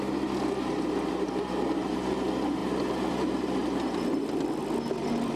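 Ride-on miniature railway train running along a ground-level track: a steady rumble of wheels on rail, with a low steady hum that cuts out about three and a half seconds in.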